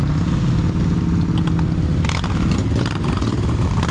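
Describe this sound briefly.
Motorcycle engines running loudly in a crowd of bikes.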